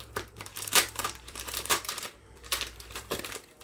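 Plastic bubble packaging crinkling and crackling in the hands as it is unwrapped, in irregular sharp crackles, the loudest about a second in.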